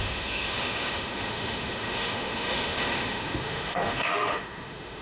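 Water boiling in a wok as dumplings are slipped in, a steady bubbling hiss. About four seconds in, a short clatter of a plate being put down on the counter.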